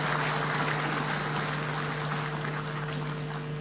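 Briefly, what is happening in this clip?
An audience applauding faintly.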